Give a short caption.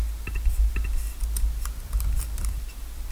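Irregular clicking of a computer mouse and keyboard keys, over a low steady hum.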